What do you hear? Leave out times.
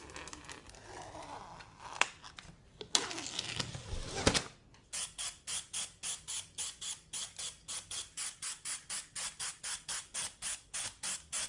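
Aerosol spray can of water-based paint hissing as it coats a hardboard game field.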